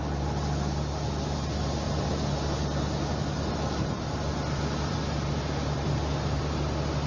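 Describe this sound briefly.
Claas Dominator combine harvester running steadily while its unloading auger empties the barley grain tank into a trailer.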